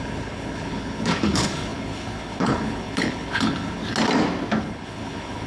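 Metal clinks and knocks of a stainless-steel espresso portafilter being seated and twisted into the machine's group head, about seven sharp strikes between a second and a half and four and a half seconds in, over a steady background hum.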